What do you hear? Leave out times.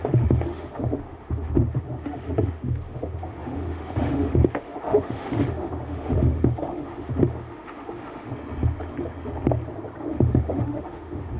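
Water rushing and splashing against a kayak hull as it is paddled through breaking surf, in loud washing surges.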